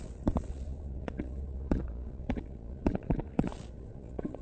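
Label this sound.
phone typing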